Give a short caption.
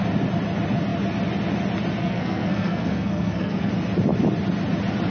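Steady low hum of a stopped vehicle's engine idling.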